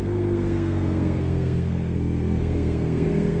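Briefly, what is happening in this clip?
KTM motorcycle engine under throttle.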